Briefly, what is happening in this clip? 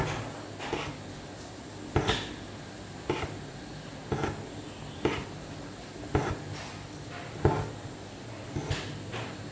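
Hand embroidery stitching.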